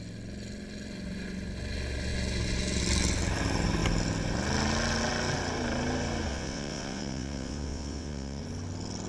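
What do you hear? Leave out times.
Pickup truck engine revving hard as the truck churns through a mud-bog pit, its pitch rising and falling, with the splash of mud thrown by the tyres.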